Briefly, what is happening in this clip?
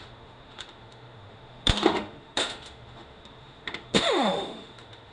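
Pneumatic ratchet spinning out the 10 mm back-cover bolts on a Honda MRVA automatic transmission case, in short repeated runs, each dropping in pitch.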